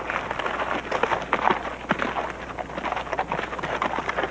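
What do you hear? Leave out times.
Footsteps and horse hooves crunching and clopping irregularly over stony ground.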